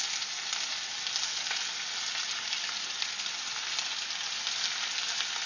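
Onions, green chillies and tomatoes sautéing in hot oil in a kadai: a steady sizzling hiss with small crackles.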